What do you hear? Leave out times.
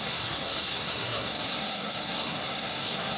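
Homemade CNC milling machine's spindle running steadily with a small end mill cutting a metal workpiece under flood coolant, with several steady tones and a high whine over the mechanical noise.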